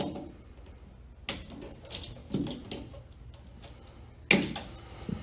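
Hand wire cutters snipping the wires loose from a wall outlet: several sharp clicks and snaps, the loudest about four and a half seconds in.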